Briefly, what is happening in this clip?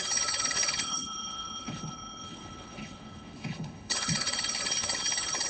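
Dial telephone's bell ringing with a fast metallic rattle.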